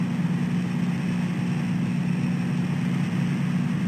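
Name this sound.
hum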